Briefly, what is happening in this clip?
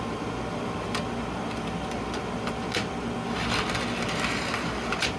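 HO scale model freight cars being pushed by hand along the track.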